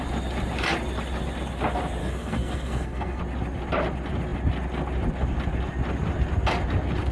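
Horse-powered treadmill running with a steady mechanical rumble and clatter as it drives a log splitter, with five sharp wooden knocks at uneven intervals as logs are split and pieces drop, the loudest about half a second in.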